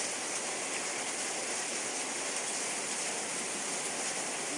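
Heavy rain pouring down: a steady, even rush of water with no letup.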